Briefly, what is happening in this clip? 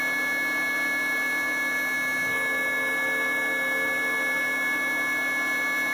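Mazak Integrex multitasking CNC machine milling a metal part with a small end mill: a steady machine whine with several held high tones.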